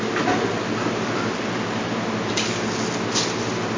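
Plastic vacuum-bag sheeting crinkling briefly a few times as it is handled, the clearest crinkles near the middle and toward the end, over a steady low hum.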